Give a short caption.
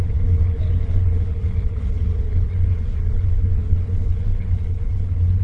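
Porsche 996 Turbo's twin-turbo flat-six running steadily while driving, heard from inside the cabin as an even low drone.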